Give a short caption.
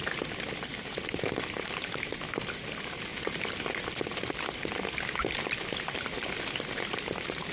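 Steady rain: an even hiss with many distinct drops ticking irregularly.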